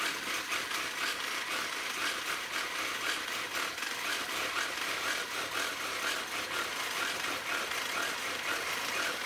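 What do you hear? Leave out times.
Handi Quilter longarm quilting machine stitching: a steady, fast clatter of the needle mechanism as it is guided over the quilt.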